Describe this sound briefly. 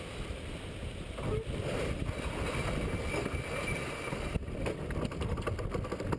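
Wind buffeting the microphone and water rushing along the hull of a J/124 sailboat heeled under sail, a steady low rumble.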